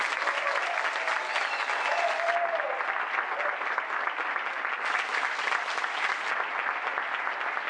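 Theatre audience applauding steadily, many hands clapping at once, at the cast's curtain call.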